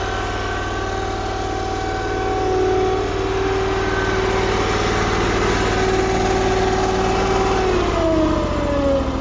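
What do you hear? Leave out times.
Mini skid steer engine running steadily.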